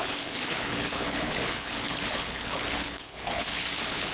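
Plastic wrapping crinkling and rustling as scissors cut through it, with a sharp click about three seconds in.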